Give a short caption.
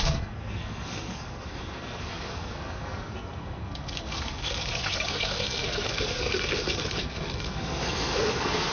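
A strong stream of urine splashing into toilet bowl water from a woman standing up with a female urination funnel.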